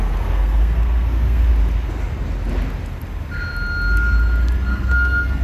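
Low, steady rumble of an idling truck engine, swelling twice. A steady high-pitched tone joins about two-thirds of the way through.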